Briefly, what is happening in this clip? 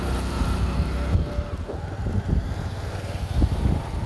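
Steady engine and road rumble of a slow-moving vehicle pacing a runner, with wind buffeting the microphone. The engine pitch rises and falls slightly a few times.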